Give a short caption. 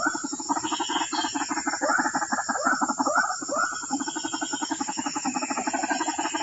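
White-breasted waterhens (ruak-ruak) calling.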